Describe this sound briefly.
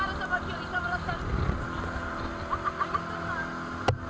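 Outrigger boat's engine running steadily under heavy wind and water noise on rough sea, with voices calling out now and then. A single sharp knock comes late on.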